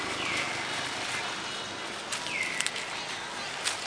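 Outdoor ambience of steady background noise with a faint murmur of voices, broken by three short whistled calls that drop in pitch and then hold, and a few sharp clicks in the second half.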